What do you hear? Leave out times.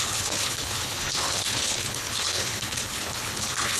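Hands rubbing and sliding over skin and cloth during a neck and back massage: soft, irregular swishing and rustling.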